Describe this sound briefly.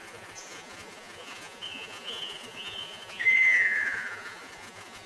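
Ruddy kingfisher calling.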